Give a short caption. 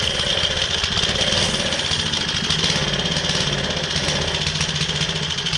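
Vintage mini bike's small single-cylinder Briggs & Stratton engine running at a steady idle. It is running a little rich, which the owner puts down to a carburetor gummed up from long storage.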